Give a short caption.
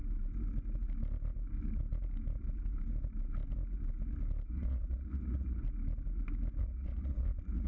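Steady, loud wind and road rumble on the microphone of a camera mounted on a moving road bicycle.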